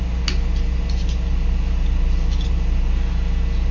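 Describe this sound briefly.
Small scattered clicks and ticks of fly-tying materials and tools being handled at the vise as floss is wrapped onto a hook.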